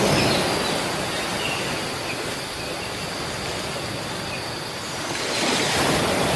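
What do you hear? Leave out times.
Sea surf breaking and washing up a sandy beach.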